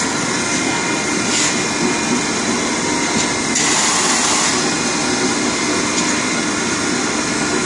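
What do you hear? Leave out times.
DEM IC 4520 L-sealer and shrink-tunnel machine running with a steady fan hum.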